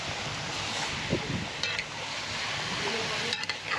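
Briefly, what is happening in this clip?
Seasoned curry meat sizzling in hot oil in a cooking pot as it is stirred, a steady frying hiss broken by a few sharp knocks of the stirring spoon against the pot.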